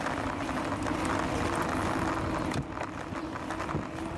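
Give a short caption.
Bicycle riding over a paved path, its tyres rumbling and the frame rattling and jolting, with wind on a handlebar-mounted microphone and a steady hum underneath.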